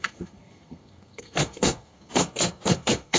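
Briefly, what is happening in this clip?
Carpentry on a timber rafter frame: a long string of sharp knocks and clacks from tools and wood, coming in quick runs.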